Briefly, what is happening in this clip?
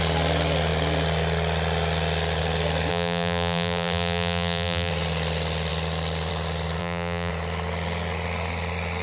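Tractor diesel engine running steadily and hard under heavy load as it drags a wide disc harrow through soil.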